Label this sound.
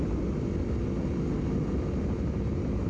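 motorcycle engine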